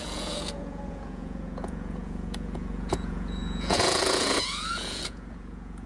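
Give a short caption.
Cordless power driver backing out two Torx T25 screws from a car door panel.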